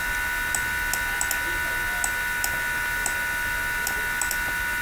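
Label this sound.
computer mouse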